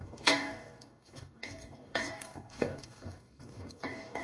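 A stirring utensil knocking and scraping against a stainless steel pot while raw chicken pieces are mixed into spiced onion masala. There are about five sharp metallic knocks, each ringing briefly.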